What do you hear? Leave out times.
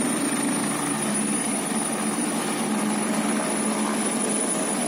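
Helicopter running loud and steady, with a continuous rotor and engine noise and a thin steady high whine, as it lifts off from the ground and climbs overhead.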